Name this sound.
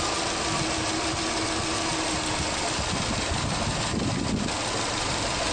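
car engine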